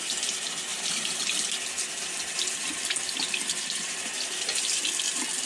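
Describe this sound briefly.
Running water rinsing fish fillets: a steady rush of water with small irregular splashes as it hits the fillets.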